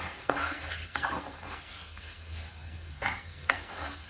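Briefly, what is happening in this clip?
Wooden spatula stirring and scraping a thick onion-tomato masala around a coated nonstick frying pan: about six short, soft scrapes, unevenly spaced.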